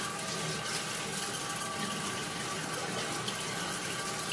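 Kitchen tap running hard into a stainless steel sink as hands are rinsed under the stream: a steady, loud splashing rush with a faint steady tone beneath it.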